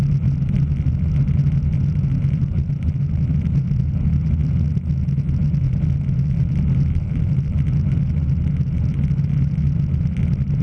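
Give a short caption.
Steady low rumble of wind buffeting and road vibration on a road bicycle's onboard camera while riding.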